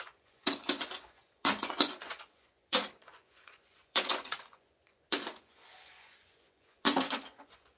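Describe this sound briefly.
Plastic keycaps being prised off a computer keyboard with a metal tool: a run of sharp clicks and snaps as each cap pops off its switch, with loose caps clattering onto the table.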